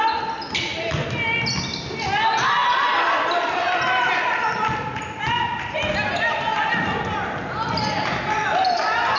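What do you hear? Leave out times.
Basketball bouncing on a hardwood gym floor as it is dribbled, with indistinct shouting voices echoing in a large gym.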